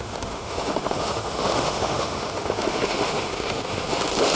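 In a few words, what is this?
plastic sack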